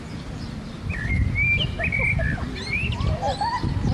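Several songbirds chirping and calling, short rising and falling notes from several birds at once, picking up about a second in over a low, uneven rumble.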